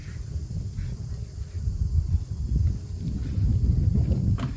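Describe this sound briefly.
Steady high-pitched chorus of insects in summer grass, over a low, uneven rumble.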